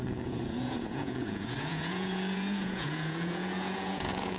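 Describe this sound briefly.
Rally cars on a gravel stage, their engines revving hard and dropping back with each gear change and lift, in three separate passes joined by abrupt cuts. The first car is a Ford Fiesta, and the last is a Mitsubishi Lancer Evolution.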